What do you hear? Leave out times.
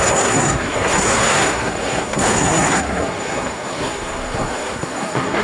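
Wind and sea rushing past the deck of an IMOCA 60 ocean-racing yacht under way, with wind buffeting the microphone.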